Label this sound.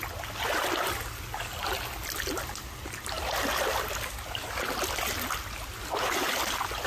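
wading footsteps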